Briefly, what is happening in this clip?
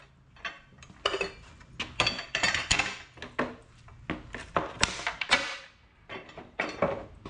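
Irregular clattering and knocking of wood and metal, with some clinks, as pallet boards and tools are handled and dropped.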